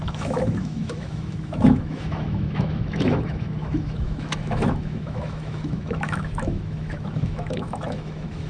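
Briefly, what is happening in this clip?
A boat motor humming steadily.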